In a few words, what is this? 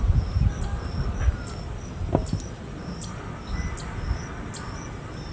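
insect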